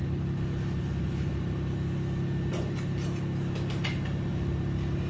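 A steady low hum, with a few faint light taps about three and four seconds in as bread is pressed into a small foil tin.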